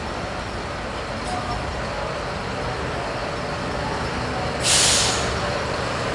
Havana, Cuba - Evening walk in La Habana Vieja
Early evening walk through Old Havana in the direction of El Capitolio.
March 2009